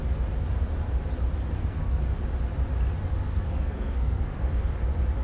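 A few short, high bird chirps over a steady low outdoor rumble.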